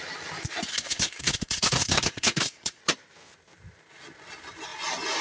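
Diwali firecrackers going off: a rapid run of small sharp bangs for about two seconds, the loudest single bang about three seconds in, over the hiss of anar fountains spraying sparks. The hissing swells again near the end.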